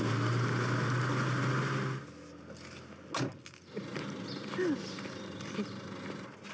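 Steady engine hum of the campsite shuttle vehicle, which stops abruptly about two seconds in. About a second later comes one sharp clunk, then a few small clicks and rattles.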